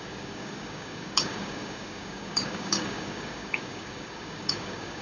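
Four faint computer mouse clicks at uneven intervals, each one a dab of the spot healing brush, over near-silent room tone.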